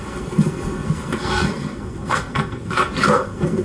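Cardboard tripod box being handled and its top flap worked open: a few short knocks and scrapes, the loudest a little over three seconds in.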